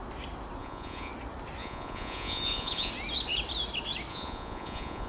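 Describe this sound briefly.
Forest ambience.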